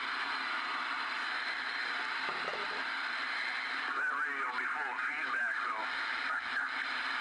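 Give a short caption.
Ranger RCI-2985DX ten-meter radio's speaker playing a steady hiss of band noise, with garbled, mistuned voices coming through in stretches and warbling up and down in pitch as the frequency and clarifier knobs are turned.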